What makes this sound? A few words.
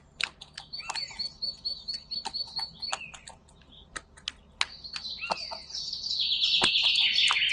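chirping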